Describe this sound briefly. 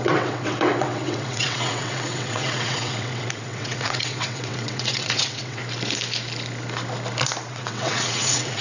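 Blue painter's tape being peeled off a paper journal page in several separate pulls, crackling and crinkling as it comes away, over a steady low hum.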